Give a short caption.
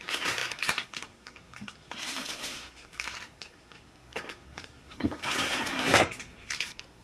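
Plastic food packaging rustling and crinkling as grocery items are lifted out and handled, in irregular bursts with scattered clicks and taps.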